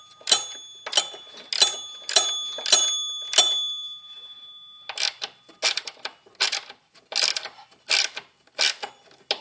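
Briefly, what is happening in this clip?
Hand ratchet clicking in quick repeated strokes while tightening the upper mounting nuts of a car's rear shock absorber.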